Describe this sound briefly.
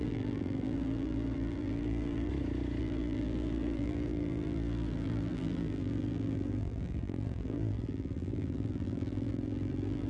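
ATV engine revving, its pitch swooping up and down as a quad slides across loose gravel.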